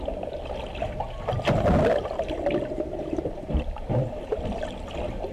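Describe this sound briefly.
Whale calls heard underwater: a few brief moaning tones and a high squeal over a steady rush of water and bubbles on the underwater microphone, with a couple of sharp knocks.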